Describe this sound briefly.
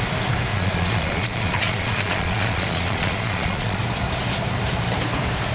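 Steady low engine hum under a continuous wash of street traffic noise, with a few faint clicks.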